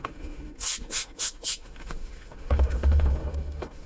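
Four short squirts of cleaner from a spray bottle onto a radio's speaker grille, about a second in, then a low thump near the end as the radio case is handled.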